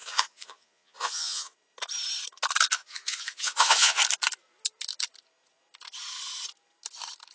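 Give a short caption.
A shop vacuum being put together by hand: short, irregular bursts of clicking and rattling as plastic parts are handled and snapped together, with screws run in by a cordless drill.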